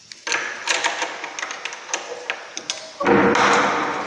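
A key unlocking a padlock on a metal door hasp, with irregular metal clicks and rattles. About three seconds in, a loud metal clank rings out and fades over a second or so as the hasp and latch are worked open.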